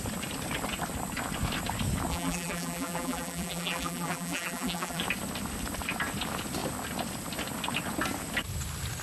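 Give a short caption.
Dough cakes deep-frying in a wok of hot oil.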